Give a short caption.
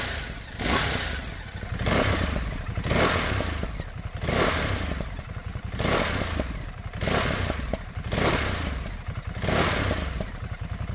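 Ducati Monster SP's 937 cc Testastretta V-twin idling through its factory Termignoni exhaust.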